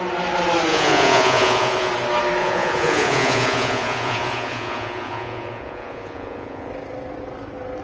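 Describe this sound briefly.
MotoGP race bikes' 1000cc four-cylinder engines at high revs as they pass on the track, the pitch dropping again and again in quick successive sweeps.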